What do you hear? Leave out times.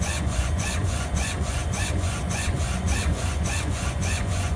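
UV flatbed inkjet printer running a print pass.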